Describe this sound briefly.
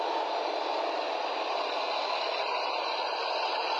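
T-72 tank's V-12 diesel and tracks running as it drives through snow, a steady muffled noise with no clear engine note, thin in the bass as on an old film soundtrack.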